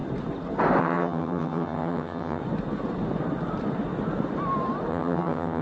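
Steady wind noise on the microphone with outdoor rumble during a bicycle ride. A short, loud burst of noise comes about half a second in.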